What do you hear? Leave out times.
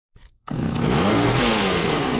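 A small engine, chainsaw-like, revving up and falling back several times.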